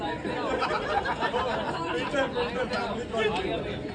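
Several people talking over one another: overlapping group chatter with no single clear voice.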